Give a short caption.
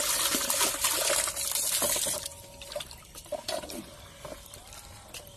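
Water jetting and splashing in a plastic tub, thrown by a homemade submersible pump driven by a 12 V DC 775 motor.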